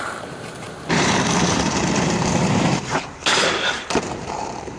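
Skateboard wheels rolling over rough asphalt, then a brief gap and a second burst of board noise as the board goes onto the skate bench, followed by a single sharp clack of the board near the end.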